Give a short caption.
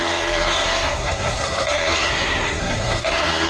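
Case-reed two-stroke bicycle engine with a 47 mm piston running under way, a steady pitched engine note that drifts up and down with the throttle. Wind buffets the microphone in a few short gusts.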